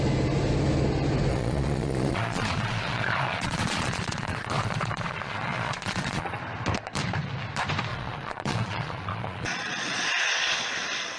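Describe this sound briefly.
Tank engines running with a steady low drone.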